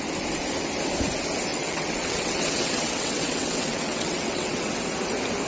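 Steady outdoor background noise: an even hiss with a constant high-pitched band running through it, and one faint soft knock about half a second in.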